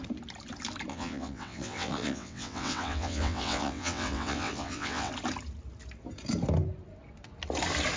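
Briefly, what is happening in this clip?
Water sloshing and splashing in a metal pot as cubed vegetables are rinsed by hand in a stainless-steel sink.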